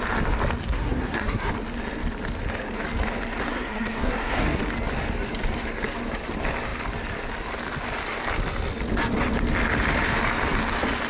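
Mountain bike riding on a dirt and gravel trail: tyres rolling over the ground, wind rushing over the microphone and scattered clicks and rattles from the bike. The noise swells about nine seconds in.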